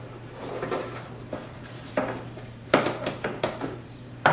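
A few sharp, irregular metallic clicks and clinks from hand tools on the 10 mm nuts holding the vent duct as they are snugged up, with a cluster about three seconds in, over a faint steady hum.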